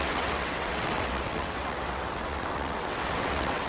蛤板灣, Hsiao Liouciou Island - Sound of the waves
Sound of the waves, At the beach
Zoom H2n MS+XY